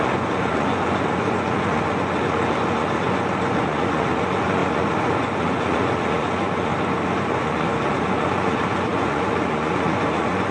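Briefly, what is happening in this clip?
Mack dump truck's diesel engine idling steadily.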